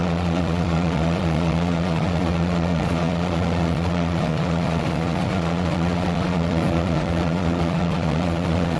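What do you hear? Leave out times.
Diesel engine idling steadily, a constant low drone with no change in speed.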